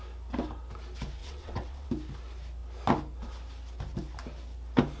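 Hands pressing and patting stretched bread dough flat on a floured wooden board: scattered soft taps and thumps, two of them louder, over a steady low hum.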